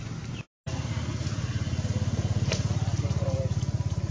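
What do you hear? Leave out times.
A small engine idling with a low, even throb.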